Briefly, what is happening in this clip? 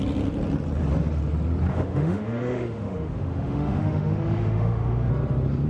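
Several historic GT and sports racing car engines idling and being revved as the cars roll out of the paddock, the pitch rising and falling with each blip.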